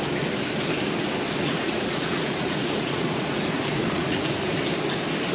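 Water running steadily into open-air baths: a continuous splashing rush with no pauses.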